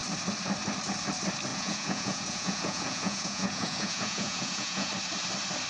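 Small aggregate crushing plant running steadily, its crusher and rotating drum screen crushing and screening stone. There is a continuous mechanical drone with a dense, irregular rattle of stone.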